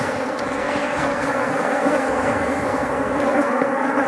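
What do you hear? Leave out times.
Many honey bees buzzing around an opened hive: a steady, dense hum, with a few sharp clicks.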